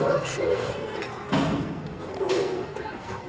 Møhlenpris, Bergen, Norwegen - Bergen - science center Vilvite, movie roboter
Inside the science museum.
The sound of a facial expression control roboter, that interprets famous movie scene dialogues.
international sound scapes - topographic field recordings and social ambiences